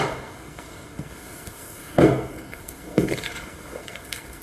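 Three dull knocks of a large mixing bowl bumping on the countertop as it is pulled close and the marinated fish is mixed in it by hand; the middle knock, about two seconds in, is the loudest.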